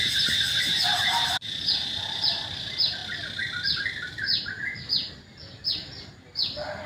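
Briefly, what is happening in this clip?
Birds chirping and calling steadily.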